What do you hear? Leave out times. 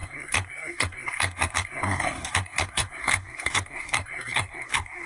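Paintball markers firing.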